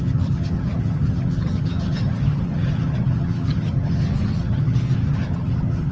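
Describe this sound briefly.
Cloth rag rubbing and wiping over a spinning fishing reel, with faint scratchy strokes and small handling clicks, over a steady low hum.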